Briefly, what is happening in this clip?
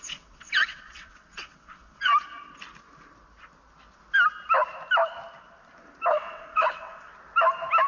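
A hunting dog barking during a driven hunt.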